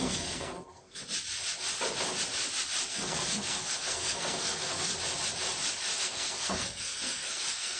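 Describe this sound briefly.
Sand being sifted through a wooden-framed screen sieve that hangs from ropes and is shaken back and forth: a continuous rasping hiss of sand scraping and falling through the mesh, broken by a few brief pauses.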